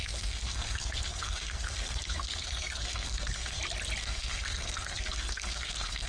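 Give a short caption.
Small mountain-stream waterfall pouring and splashing steadily into a foaming pool, a constant rushing hiss of water.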